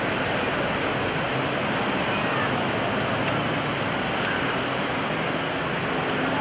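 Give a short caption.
A steady rushing hiss of wind and surf noise.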